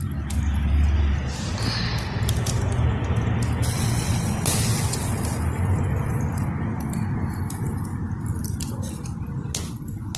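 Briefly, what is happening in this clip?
Wood fire under a grill of skewered meat, a faint steady hiss with a few sharp crackles.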